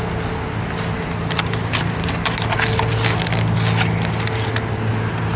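Footsteps on a concrete walkway, an irregular run of taps through the middle, over a steady low hum.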